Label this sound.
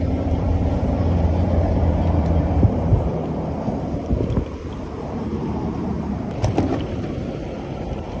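road traffic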